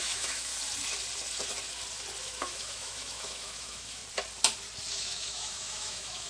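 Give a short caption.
Tripe (pota) frying and sizzling in a steel kadhai as a spatula stirs it, with a few sharp scrapes and clicks of the spatula against the pan.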